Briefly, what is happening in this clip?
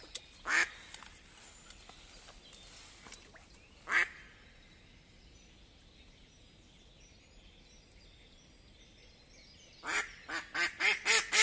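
Live decoy hen duck quacking.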